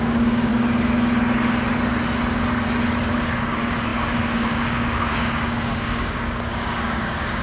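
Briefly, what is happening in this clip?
Dodge Dakota pickup's engine held at high revs in a burnout, its rear tire spinning on the asphalt.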